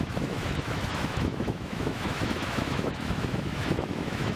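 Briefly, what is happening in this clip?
Wind blowing hard across the microphone with a low, buffeting rumble, over small waves washing against the shore.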